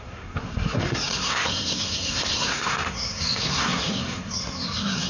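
Pond water swishing and sloshing around a person wading waist-deep, after a few soft thumps about half a second in. A bird calls twice in the middle, each a short falling note.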